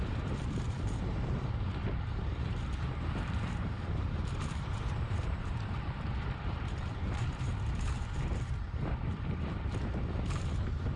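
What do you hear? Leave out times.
Wind rushing over the microphone of a camera carried on a bicycle ridden at speed: a steady, loud low rumble.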